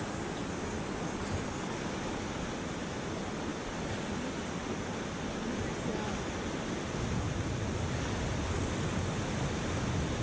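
Steady rushing of the Beas River's fast water, a loud even roar that grows deeper about seven and a half seconds in.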